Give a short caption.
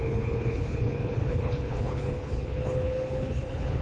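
Seibu 2000 series electric train pulling away and accelerating, heard inside the car.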